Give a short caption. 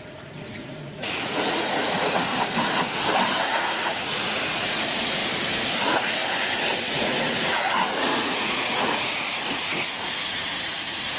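Pressure washer lance spraying water onto a car's bodywork.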